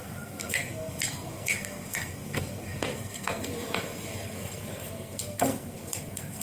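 Finger snaps: about eight sharp snaps at an even pace of roughly two a second, then a few scattered clicks later on.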